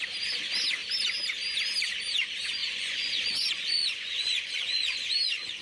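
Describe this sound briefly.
A flock of young chicks peeping continuously, many short high chirps overlapping in a dense chorus.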